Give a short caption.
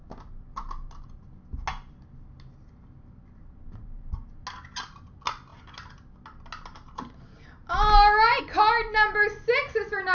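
Scattered light clicks and taps of trading cards and rigid plastic card holders being handled.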